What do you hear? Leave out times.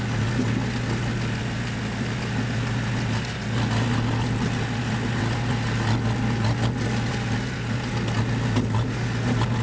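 Crawler dozer's diesel engine running steadily under load as the blade pushes dirt, heard from inside the cab, its pitch rising and falling slightly, with a few faint knocks.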